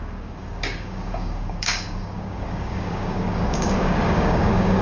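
A few sharp metallic clicks from a torque wrench and socket on the oil pump sprocket nut of a BMW M52B28 engine as the nut is tightened to torque, heard over a steady low hum.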